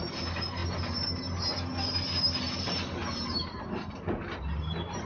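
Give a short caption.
Volvo tracked excavator's diesel engine running steadily under load as it digs and loads dirt, with intermittent high-pitched squealing over the low drone.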